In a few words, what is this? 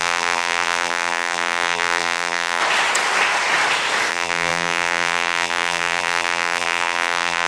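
audience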